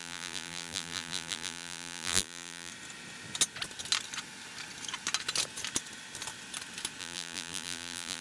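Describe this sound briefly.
Hand-held sheet metal shears snipping through thin sheet metal: irregular crisp clicks and crunches of the blades with the sheet rattling, a few snips sharper and louder than the rest.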